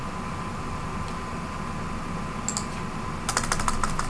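Computer keyboard typing: a quick run of keystrokes near the end, after a single click a little earlier, over a steady low background hum.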